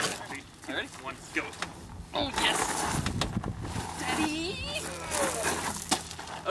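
Men's voices straining, grunting and calling out as they push a car by hand onto a trailer, with a few knocks.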